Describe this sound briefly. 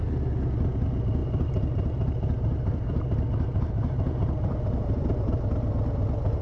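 Harley-Davidson Sport Glide's V-twin engine running as the motorcycle rides slowly, heard from the rider's seat.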